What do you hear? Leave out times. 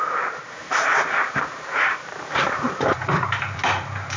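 Small handling noises in a quiet room.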